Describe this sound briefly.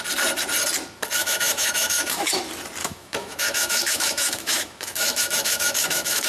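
Emery paper wrapped over a small file, rubbed back and forth in quick, even strokes on the steel of a Ruger single-action revolver frame to flatten it and take out machine tool marks. The strokes come in five runs separated by short pauses.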